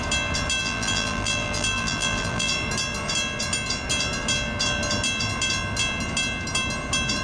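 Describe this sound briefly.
Amtrak Superliner passenger cars rolling past with the clickety-clack of wheels, fading away as the train leaves.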